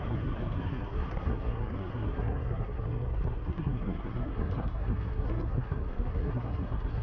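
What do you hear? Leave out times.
Steady wind rushing over the microphone of a rider on the move, a constant loud rumble with a hiss on top.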